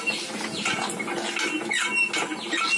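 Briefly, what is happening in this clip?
Hand-cranked rubber sheet roller being turned, its gears and rollers giving irregular clicks and short squeaks as a wet latex slab is pressed thinner between the rollers.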